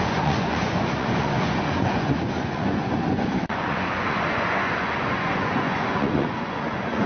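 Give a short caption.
Freight train of tank cars rolling past with steady, continuous wheel-on-rail noise.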